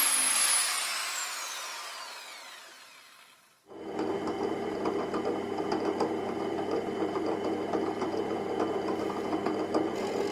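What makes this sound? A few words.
drill press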